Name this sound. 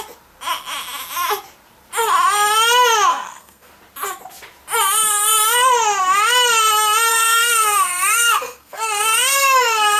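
baby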